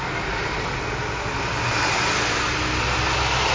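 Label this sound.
bus engine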